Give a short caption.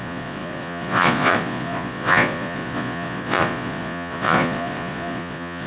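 Sharp single clicks at a computer while modelling, about seven in all.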